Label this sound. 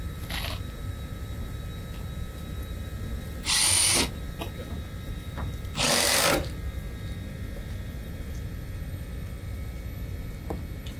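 drill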